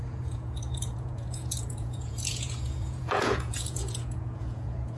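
Small clicks and light rattles of a plastic solder tube and a pen-style soldering iron being handled, with one short louder rush of noise a little after three seconds in. A steady low hum sits underneath.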